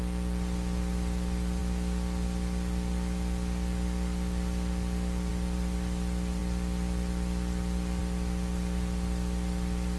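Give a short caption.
Steady electrical mains hum with its overtones, over a constant static hiss; nothing else comes through.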